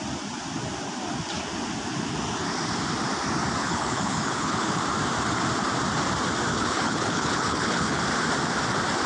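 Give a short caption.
Rushing water of a fast-flowing river churning white over rocks.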